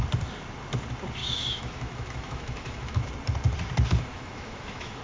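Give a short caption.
Computer keyboard typing.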